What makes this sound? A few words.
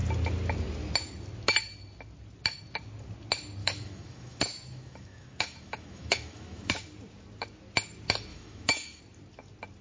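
hammer and chisel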